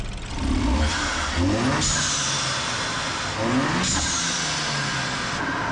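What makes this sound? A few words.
car engine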